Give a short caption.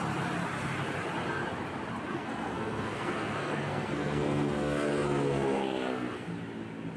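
Steady traffic noise from nearby roads.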